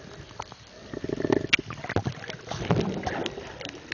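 Muffled water sloshing and bubbling around a camera held underwater, with many scattered sharp clicks and a rougher burst of noise between about one and two seconds in.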